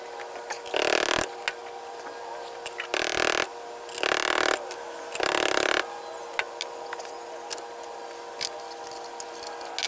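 Four short rubbing strokes of a cloth worked over a metal tube at a motorcycle swing-arm pivot, with scattered light metallic clicks between them.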